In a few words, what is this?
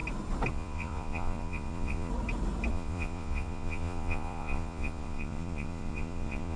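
turn signal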